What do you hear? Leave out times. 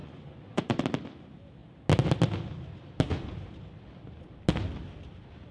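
Aerial firework shells bursting overhead.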